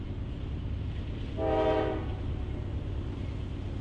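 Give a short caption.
Diesel freight locomotive's air horn sounding for a grade crossing: five chord blasts, the first long and the fourth the loudest. A steady low rumble of the approaching train runs beneath.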